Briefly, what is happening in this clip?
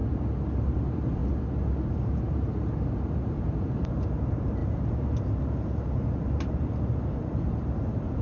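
Steady cabin noise of an Airbus A320 in cruise: a low rush of airflow and engine drone.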